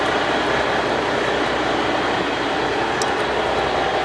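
Steady drone of the trawler's engine running on deck, with a few faint clicks over it.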